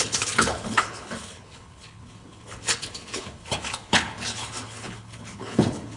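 Scattered clicks and knocks of hands working a plastic air line into the fitting on top of a truck's air spring and handling the parts around it, over a faint steady low hum.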